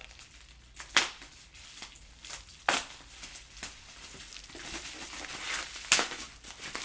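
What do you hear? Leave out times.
Bubble wrap around a wrapped Go board crinkling as the package is handled and lifted.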